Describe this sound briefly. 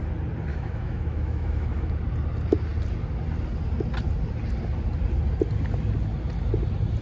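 Outdoor ambience dominated by a steady low rumble.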